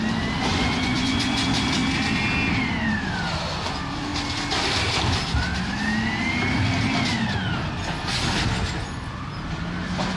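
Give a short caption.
Garbage truck's engine.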